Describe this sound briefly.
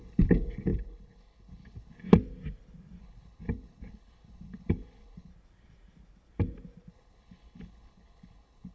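Handlebar-mounted camera knocking in its unpadded mount as the mountain bike goes over a bumpy trail, under a low rumble of tyres and frame.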